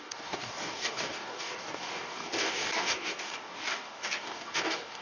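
Thin perforated aluminium sheet and screen mesh being handled and pressed flat, with crinkling and scattered clicks and ticks; the sharpest tick comes about two and a half seconds in.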